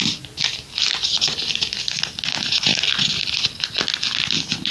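A sheet of ruled notebook paper being folded and creased by hand, with irregular crinkling and sharp crackles as the folds are pressed flat.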